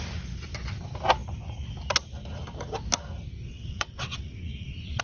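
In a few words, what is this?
spoon and pot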